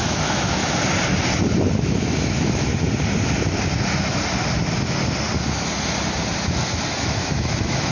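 Strong, loud wind buffeting the microphone, over the steady wash of surf breaking against the rocks at the foot of a sea cliff.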